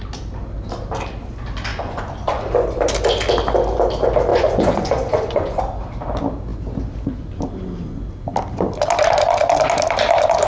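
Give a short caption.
Backgammon play: scattered sharp clicks and clatters of checkers, dice and the game clock.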